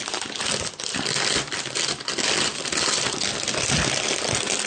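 Clear plastic wrapping on a rolled diamond-painting canvas crinkling in irregular rustles as it is handled.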